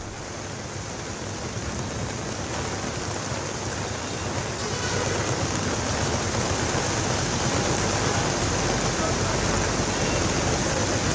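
Heavy rain pouring onto a flooded city street, a steady hiss of falling water that grows louder over the first several seconds and then holds.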